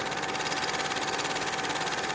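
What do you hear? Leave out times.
An 8 mm film projector running: a steady mechanical whirr with a constant hum, unchanging throughout.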